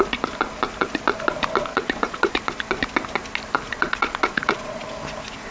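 Close-miked ASMR mouth sounds: a rapid run of wet tongue and mouth clicks, about eight a second, stopping about four and a half seconds in.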